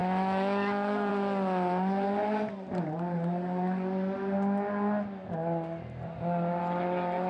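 Classic Fiat rally saloon's engine accelerating hard at high revs. Its pitch drops sharply twice, about two and a half seconds in and again near six, as it changes up a gear, then climbs again.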